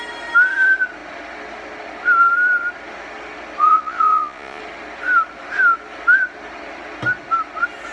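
A person whistling through pursed lips: about ten short, wavering notes at much the same pitch. Some come singly, others in quick runs of two or three.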